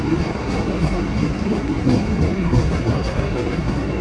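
Vande Bharat electric multiple-unit train rolling past along the platform: a steady rumble and hum with irregular clicks of the wheels over rail joints.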